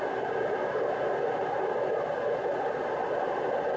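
Steady FM static hissing from the speaker of an Icom IC-746PRO transceiver tuned to the ISS downlink on 145.800 MHz. The space station is below the horizon, so there is no signal, only receiver noise.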